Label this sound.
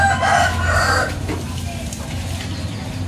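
rooster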